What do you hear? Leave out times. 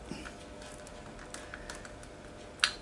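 Hard plastic clicks and scrapes as the plastic cover of a Dyson DC07 vacuum cleaner is pressed and worked onto the body; the cover is a tight fit.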